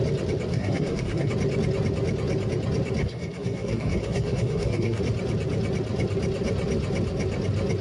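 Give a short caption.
Homemade Stirling engine running steadily, driving a belt-driven car alternator: a fast, even mechanical clatter over a steady hum.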